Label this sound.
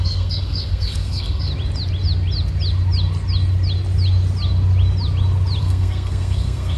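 bird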